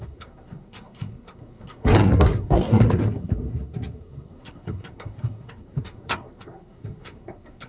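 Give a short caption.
Irregular knocks, clicks and thumps of a car being searched by hand, with items shifted about inside the car and its doors bumped.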